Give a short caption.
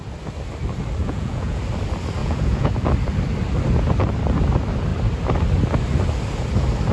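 Strong wind buffeting the microphone in a low rumble, over choppy lake waves splashing and breaking.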